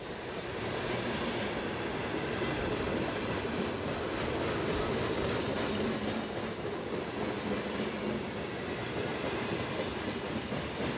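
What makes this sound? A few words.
freight train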